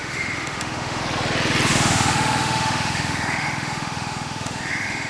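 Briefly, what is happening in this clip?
Birds chirping in short repeated bursts.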